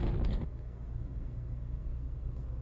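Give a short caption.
Road and engine noise inside a moving car as picked up by a dashcam.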